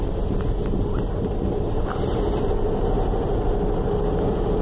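1965 Volkswagen Beetle 1200's air-cooled flat-four engine running steadily while the car is driven, heard from inside the cabin along with road noise.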